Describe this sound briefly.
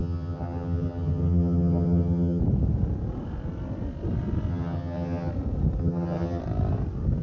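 RC aerobatic model plane's motor and propeller whining overhead, the pitch rising and falling again and again with throttle changes and passes.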